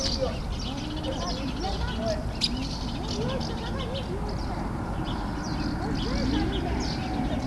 Meljska cesta, Maribor, Slovenia - corners for one minute
one minute for this corner: Meljska cesta 86
20 August 2012, ~20:00